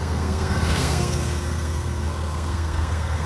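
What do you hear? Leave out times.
Crawler bulldozer's diesel engine running steadily under load as it pushes soil, with road traffic passing.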